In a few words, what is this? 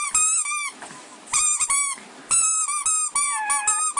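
puppy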